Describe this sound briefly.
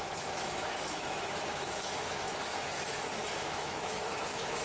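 Aquarium water bubbling and dripping at the surface, with many small splashes over a steady low hum.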